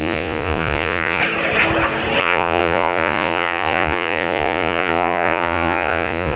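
Aerobatic airplane's engine heard overhead as it climbs steeply trailing smoke, the sound swelling from about a second in and easing off toward the end.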